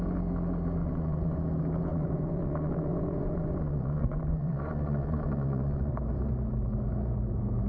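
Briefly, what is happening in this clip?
Motorcycle engine running on the move over a steady rush of wind.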